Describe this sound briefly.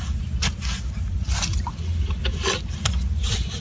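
Flat wooden stick digging into wet clay mud.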